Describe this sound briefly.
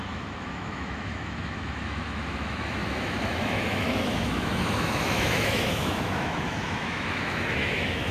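Road traffic.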